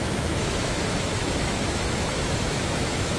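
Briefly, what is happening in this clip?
Mountain stream rushing steadily, an even hiss of running water without a break.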